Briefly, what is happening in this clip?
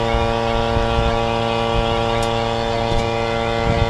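Budget two-stage electric HVAC vacuum pump running steadily while pulling a vacuum on a refrigerant tank: an even hum with many steady overtones, with a few faint clicks. It doesn't sound like a typical vacuum pump.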